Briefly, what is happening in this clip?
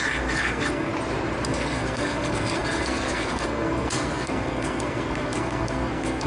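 Cornflour-and-water slurry being stirred with a small utensil in a ceramic bowl.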